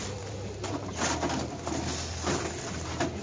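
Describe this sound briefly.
Irregular clicks, knocks and rustling of someone moving about and handling gear inside a tent next to a wood stove, over a steady low hum.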